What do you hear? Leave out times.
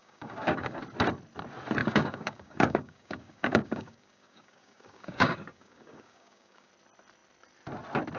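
Plastic storage totes being slid and knocked into place inside a Rubbermaid Action Packer plastic cargo box: clusters of hollow plastic knocks and scrapes.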